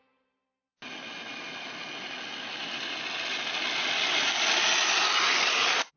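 After a second of silence, a 1/14-scale Tamiya Grand Hauler RC semi truck driving on coarse asphalt: a grinding whir from its drivetrain and tyres that grows steadily louder for about five seconds, then cuts off abruptly near the end.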